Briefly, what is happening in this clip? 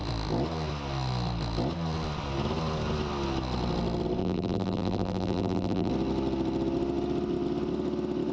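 Yamaha 125ZR two-stroke single-cylinder engine running through a steel exhaust made to look like the stock pipe, revved again and again in quick rising blips, with steadier held stretches between.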